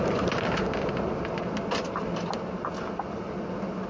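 Car crash heard from inside a following vehicle: a sharp bang about half a second in, then a scatter of light clicks and knocks, over engine and road noise that eases off as the vehicle brakes.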